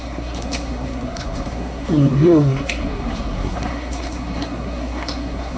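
Person chewing food from a seafood boil, with faint wet clicks and smacks, and a brief vocal sound about one and a half seconds in.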